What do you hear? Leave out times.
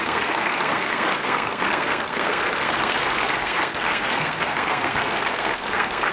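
Large audience applauding: steady, dense clapping from many hands.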